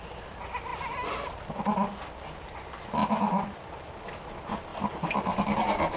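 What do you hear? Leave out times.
Goats bleating beside newborn twin kids.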